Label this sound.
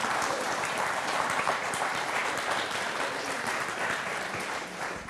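applause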